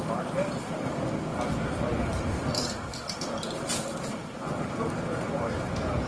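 Indistinct voices of people talking at a distance, with a few light clicks or taps about two and a half to three and a half seconds in.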